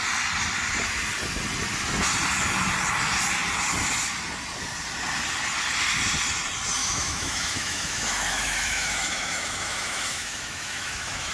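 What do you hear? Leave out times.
LMS 'Black 5' steam locomotive 45212 hissing loudly as it blows off clouds of steam while moving slowly through the yard.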